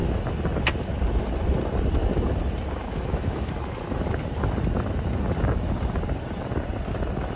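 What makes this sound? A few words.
pickup truck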